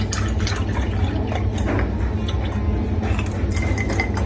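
Milk poured from a carton over ice in glasses of iced coffee, with ice cubes and glass clinking and tapping, then poured into a ceramic mug in the last part, over a steady low hum.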